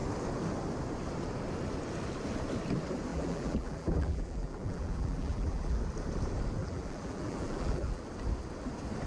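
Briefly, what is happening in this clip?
Shallow river rapids rushing and splashing around a kayak as it is paddled through, with a deep wind rumble on the microphone.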